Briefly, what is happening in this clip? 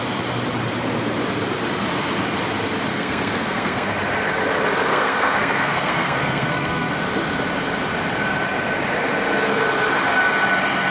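GWR Class 802 bi-mode train running slowly alongside the platform: a steady rumble of wheels and under-floor engines.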